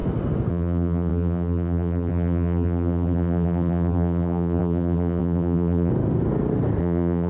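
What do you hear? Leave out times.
Motorcycle engine running steadily under way, heard from onboard the bike.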